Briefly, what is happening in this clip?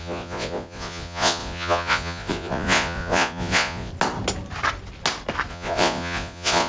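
Hand hammer striking red-hot car-axle steel on a steel post anvil while forging an axe head.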